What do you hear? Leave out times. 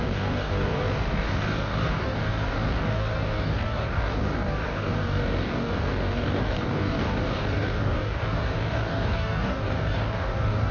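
Champ buggy's engine running hard at racing speed without a break.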